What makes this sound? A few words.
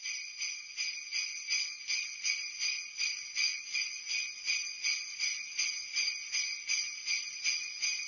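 sleigh bells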